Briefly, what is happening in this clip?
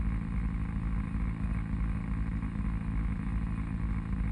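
Off-road vehicle engine running at a steady speed.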